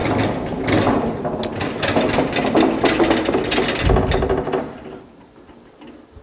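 Wheeled Hunter DAS 3000 ADAS calibration fixture being rolled slowly across the shop floor, a fast mechanical rattle from its casters and frame. The rattle stops about five seconds in, when the stand comes to rest.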